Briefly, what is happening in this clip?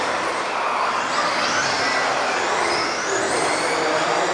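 Several electric off-road RC racing cars driving laps, their motors whining high and overlapping, the pitch rising and falling again and again as they speed up and slow down.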